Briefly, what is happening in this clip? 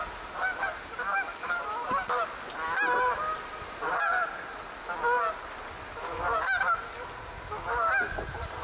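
A flock of geese honking, many short calls repeated irregularly and overlapping.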